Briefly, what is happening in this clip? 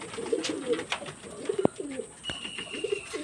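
Domestic pigeons cooing, many low wavering coos overlapping one after another.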